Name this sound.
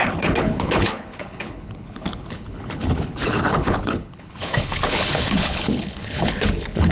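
gate latch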